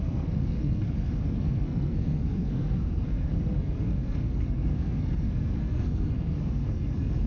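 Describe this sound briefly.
Jet airliner cabin noise heard at a window seat over the wing: a steady, loud blend of engine and airflow noise, heaviest at the low end.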